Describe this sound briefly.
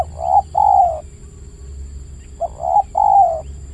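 Spotted dove (tekukur) cooing.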